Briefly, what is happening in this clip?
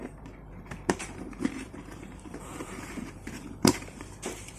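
Clear plastic shoe storage boxes being handled while small plastic connector clips are fitted between them.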